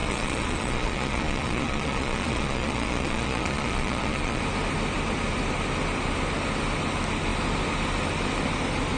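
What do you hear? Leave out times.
Diesel engine of a large coach bus running steadily as the bus manoeuvres slowly.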